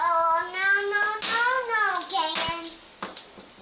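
A young child's long, drawn-out vocal call of about three seconds, sung rather than spoken, rising and then falling in pitch. There is a sharp tap about halfway through and another near its end.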